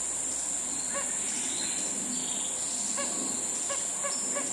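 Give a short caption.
Forest ambience: a steady high-pitched insect drone with scattered short bird call notes, some in quick runs of three or four.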